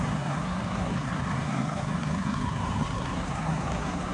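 Engine on a fishing boat running steadily, a loud low drone with an even throb.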